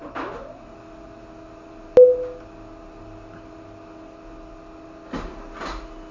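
Samsung M2070-series laser printer printing a test page: its motors run with a steady whine, broken by a short rustling burst at the start, a sharp clack about one and a half seconds in, and two more short bursts near the end.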